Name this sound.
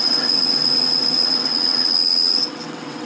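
metal lathe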